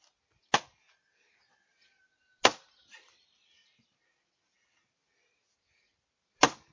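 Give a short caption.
Lighter splitting axe chopping the edges off a log of year-old firewood.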